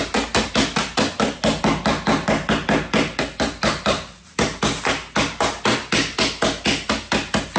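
Wooden spoon beating a plastic bag of Oreo cookies against a table to crush them into crumbs: rapid, even strikes about five a second, with a short break about four seconds in.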